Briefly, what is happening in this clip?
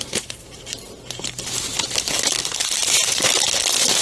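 Clear plastic sleeve crinkling and crackling as a diamond painting canvas is handled and pulled out of it.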